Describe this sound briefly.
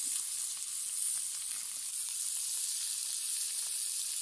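Chicken pieces sizzling on a hot stone slab over a wood fire.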